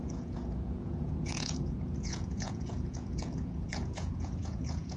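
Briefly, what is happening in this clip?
Brushtail possum biting and chewing a raw carrot held in its paws: irregular sharp crunches throughout.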